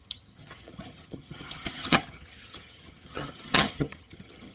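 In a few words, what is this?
cardboard box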